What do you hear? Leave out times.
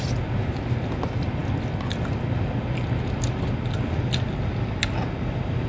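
A person eating fried noodles with a metal spoon and fork from a plastic tub: chewing, with scattered short clicks of the utensils, over a steady low background hum.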